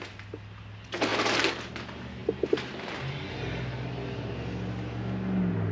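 Road traffic: a vehicle's engine hum builds and rises in pitch through the second half as it passes. A loud short rush of noise comes about a second in, and a few short low notes sound just before the middle.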